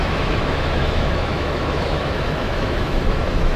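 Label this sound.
jet engine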